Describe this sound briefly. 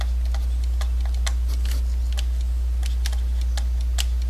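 Stylus tapping and clicking on a tablet screen during handwriting.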